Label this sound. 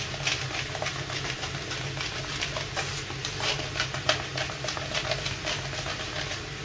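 pepper mill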